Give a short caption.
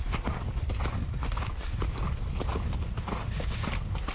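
A ridden horse's hooves beating quickly on a soft dirt and leaf-covered woodland trail, with a steady low rumble underneath.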